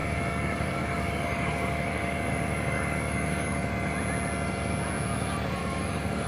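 Docked passenger ferry's engines running: a steady low drone with a few faint steady whining tones above it.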